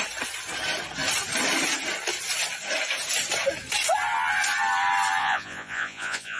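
A scuffle at a metal patio table: knocks and clattering of chairs and table. About four seconds in, one shrill, drawn-out cry lasts about a second and a half.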